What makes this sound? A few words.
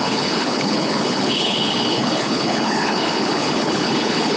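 insects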